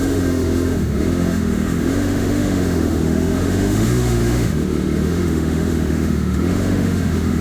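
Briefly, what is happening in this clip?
Honda CRF250 dirt bike's single-cylinder four-stroke engine running while ridden, its revs rising and falling over and over.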